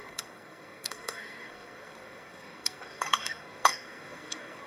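Metal fork clinking and scraping against a plate while twirling instant noodles: scattered sharp clicks, with a small cluster a little past three seconds in.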